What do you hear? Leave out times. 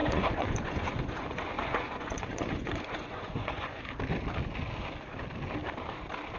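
Specialized Enduro Comp 650b mountain bike rolling over a loose dirt and gravel track, its tyres crunching on stones with irregular clattering and rattling from the bike.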